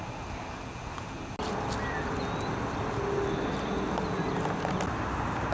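Outdoor ambience: a steady rushing noise that gets louder about one and a half seconds in, with scattered faint clicks and a few short, high chirps.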